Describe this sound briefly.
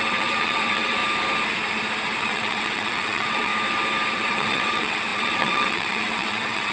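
A Lovol backhoe loader's diesel engine running steadily at an even speed, with a thin high whine that comes and goes.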